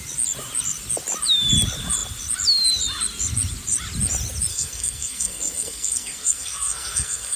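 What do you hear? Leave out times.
Small birds calling outdoors: short high chirps that each fall slightly in pitch, scattered irregularly, over a continuous very high, fast-pulsing trill.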